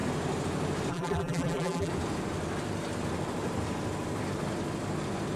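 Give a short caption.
PNB-675B concrete mixer with hopper and hoist running steadily under power, its drive and mixing drum turning.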